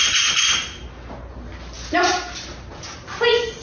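A squeaky dog toy squeaked four times in quick succession, followed by two longer squeaky sounds about two and three and a half seconds in.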